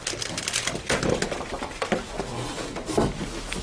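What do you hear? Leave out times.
Rapid, irregular clicking of a 3x3 Rubik's cube's layers being turned in a blindfolded solve.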